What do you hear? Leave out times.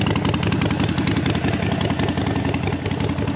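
2015 Harley-Davidson Seventy Two's Evolution V-twin idling steadily through an aftermarket Vance & Hines exhaust.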